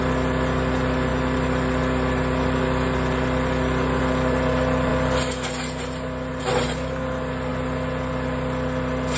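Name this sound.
wood chipper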